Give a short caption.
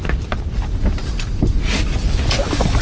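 A spinning reel being wound in and fishing gear handled as a hooked whitefish is brought up to the hole: scattered soft clicks and rustles over a low rumble.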